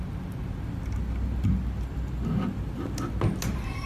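A few light clicks and taps of small plastic cable connectors being handled and plugged into a robot controller's port: one about one and a half seconds in and a quick cluster of three near the end, over a steady low hum.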